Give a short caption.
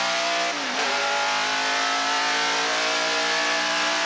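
NASCAR race truck's V8 engine heard from inside the cab, accelerating hard through the gears.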